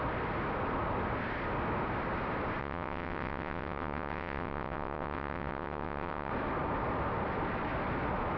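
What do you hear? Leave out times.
Onboard recording of a Ritewing Mini Drak flying-wing FPV plane in flight: a loud, steady rush of wind over the camera's microphone mixed with the electric pusher motor and propeller, with a faint steady whine underneath.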